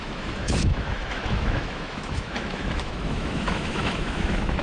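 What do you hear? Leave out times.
Mountain bike ridden fast down a dirt singletrack: tyres rolling over dirt, rocks and roots with the chain and frame rattling and clattering over the bumps.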